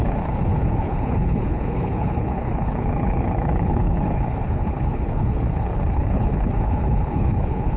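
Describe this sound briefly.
Go-kart driving at race speed, heard from a camera mounted on the kart: a steady running drone and rumble with a constant high tone, and lower tones that come and go through the corners.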